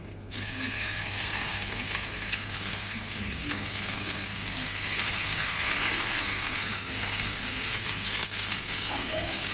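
Raw red tuna steaks hitting a frying pan of hot melted fat: a loud sizzle starts suddenly about half a second in and then runs on steadily as the fish fries.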